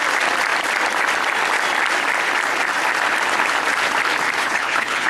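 Audience applauding steadily: dense clapping from many hands in a hall.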